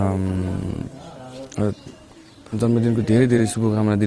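A man's voice singing unaccompanied, holding long, wavering notes, with a short quieter pause in the middle before the singing resumes.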